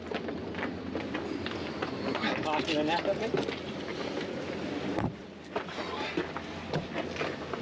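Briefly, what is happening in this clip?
Footsteps and gear knocking on large rock boulders as someone clambers over them carrying a landing net: scattered sharp clicks and knocks over a steady background hiss, with faint voices now and then.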